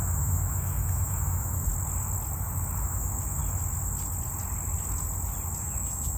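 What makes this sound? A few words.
insects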